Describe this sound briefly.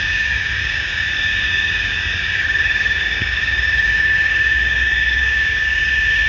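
700-size RC helicopter hovering just above the ground, its motor and rotor making a steady high-pitched whine.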